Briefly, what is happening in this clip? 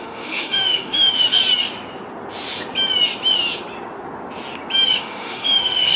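Birds mobbing a perched owl, giving repeated short, harsh scolding calls in clusters with brief gaps.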